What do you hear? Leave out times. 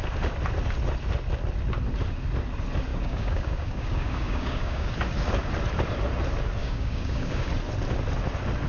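Heavy wind buffeting on an action-camera microphone, mixed with the rumble and rattle of a mountain bike's knobby tyres rolling fast over a dirt downhill trail.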